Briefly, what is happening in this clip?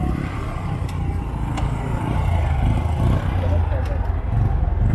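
Night street ambience: motorcycles running and passing, with people talking nearby and a steady low rumble.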